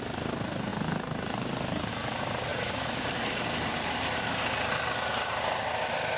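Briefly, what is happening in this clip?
Medical helicopter with a shrouded (Fenestron) tail rotor, its turbines and rotors running steadily.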